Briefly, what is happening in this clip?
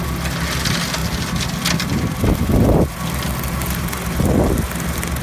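Small tractor engine running steadily under load while driving a rear-mounted rotary slasher through grass.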